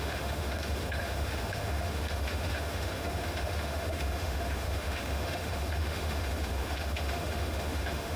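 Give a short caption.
Underwater ambience: a steady low rumble of water moving against the camera housing.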